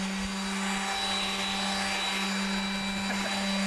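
Electric random orbital sander running with a steady hum while sanding down a boat's hull.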